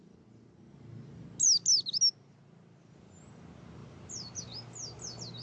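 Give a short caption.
A caged white-eye (pleci) calling in its ngecal style.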